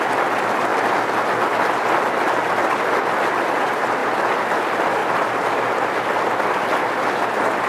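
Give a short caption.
A large crowd applauding steadily.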